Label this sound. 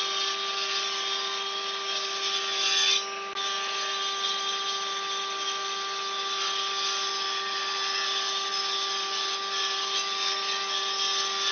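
power saw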